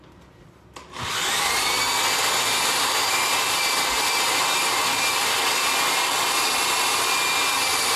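Cordless drill running steadily, its bit boring through a wooden cutting board. It starts about a second in with a motor whine that rises as it spins up, holds steady, and winds down near the end.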